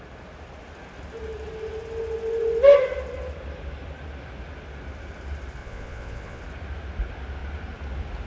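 Steam locomotive whistle heard from a distance: one blast of about a second and a half that holds a steady note, then jumps up in pitch and is loudest just before it stops, about three seconds in.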